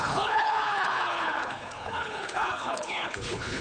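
Men's voices shouting during a beach soccer game, two calls, the first longer, over general pitch-side background noise; near the end the sound changes to a steady low rumble.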